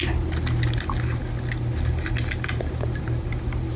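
Light plastic clicks and rattles from the small RC truck's body shell being unclipped and lifted off its chassis. A few faint clicks are spread through, with a sharper click at the very end, over a low steady hum.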